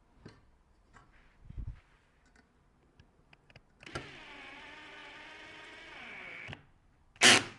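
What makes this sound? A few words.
cordless drill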